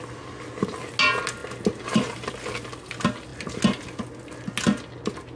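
A wooden spoon stirring thick pineapple-coconut pachadi in an Instant Pot's stainless steel inner pot. It makes irregular knocks and scrapes against the pot wall, starting about half a second in, and one knock gives a brief metallic ring.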